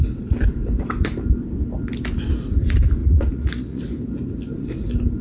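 A person biting into and chewing a fried chicken sandwich close to the microphone: scattered small clicks and low thuds, busiest a little past the middle.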